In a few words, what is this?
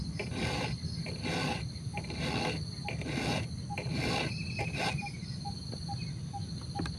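chainsaw file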